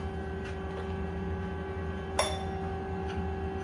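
Steady machine hum of a CNC lathe, holding a few fixed tones, with a single sharp metallic clink about two and a half seconds in that rings briefly.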